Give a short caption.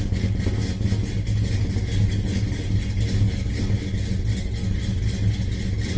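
Car engine running at a steady speed, a loud, low, rough drone that neither rises nor falls.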